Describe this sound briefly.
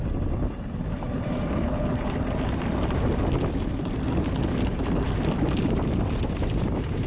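Wind buffeting the microphone: a steady, loud low rumble without any engine note.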